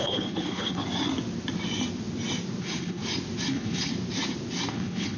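Oil catch can being screwed back together by hand, its threads scraping in a run of faint, quick strokes, about three or four a second.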